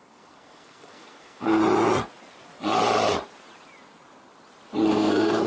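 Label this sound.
bear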